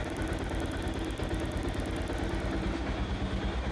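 Bajaj Pulsar 180 UG4's single-cylinder air-cooled engine idling steadily, with a fine fast ticking over it that stops about three seconds in. The engine is running with the battery fuse pulled, on the magneto coil and regulator-rectifier alone, a sign that the charging system works.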